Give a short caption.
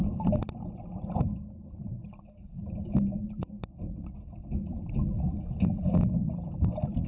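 Muffled underwater rumble and churning of seawater around the camera, with scattered light clicks and knocks.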